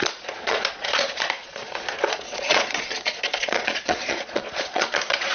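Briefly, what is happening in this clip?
Cardboard fan box being handled and opened.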